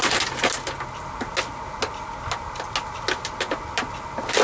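A crinkly plastic snack packet being handled and turned in the hands, giving scattered sharp crackles, with a denser burst of crinkling near the end.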